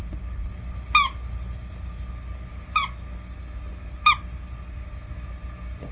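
Squeaker in a rubber pig toy squeaking as a dog bites it: three short squeaks a second or two apart, with a fourth just as it ends.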